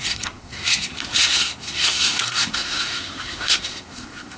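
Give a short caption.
A sheet of origami paper being folded and pressed flat by hand: faint, irregular paper rustling and swishing, with a few sharper ticks.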